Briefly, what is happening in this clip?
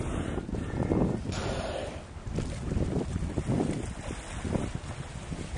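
Wind buffeting the microphone.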